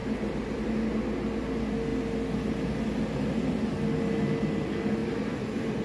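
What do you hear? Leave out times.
Cummins X15 15-litre inline-six diesel engine running on a test stand, idling steadily.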